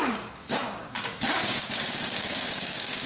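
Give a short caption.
Pneumatic impact wrench hammering the lug nuts tight on a car's rear wheel.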